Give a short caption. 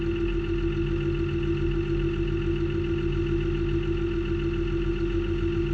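John Deere 6930 Premium tractor's six-cylinder diesel running steadily at a constant speed, a low rumble with a steady hum on top, heard close up from a mount on the tractor.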